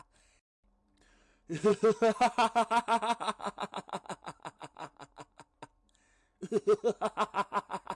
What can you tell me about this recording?
Sound effects > Objects / House appliances
VOXLaff-Blue Snowball Microphone, CU Laughter Nicholas Judy TDC
Blue-brand, Blue-Snowball, laugh, laughter, male